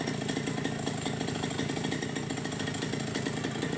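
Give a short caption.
A small bike engine running continuously.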